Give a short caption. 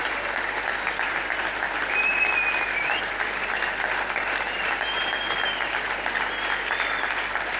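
Long, sustained applause from a large crowd of students clapping in a hall, dense and even, with scattered short high-pitched calls over it.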